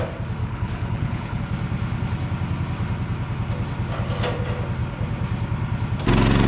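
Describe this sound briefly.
Kohler engine of a Woodland Mills portable band sawmill idling with a few knocks.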